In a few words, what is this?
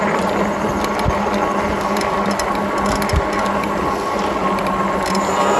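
e-bike motor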